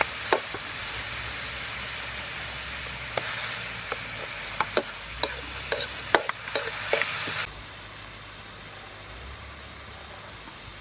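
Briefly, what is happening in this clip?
Snails in their shells stir-frying in a metal pan: a steady sizzle with sharp clicks as the metal spoon and the shells knock against the pan during stirring.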